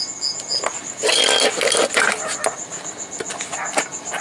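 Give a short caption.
Small clicks and scrapes of a screwdriver prying and digging silicone sealant out of the seam of a vane air flow meter's plastic housing.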